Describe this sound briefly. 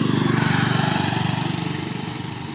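A motor vehicle passing on a road.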